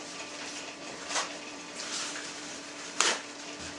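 Paper towel pulled off a roll and torn: two short papery rips, the second sharper and louder, near the end. A faint steady hum runs underneath.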